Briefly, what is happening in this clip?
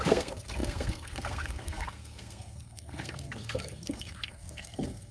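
Water trickling and dripping from a wet cast net and splashing into the canoe.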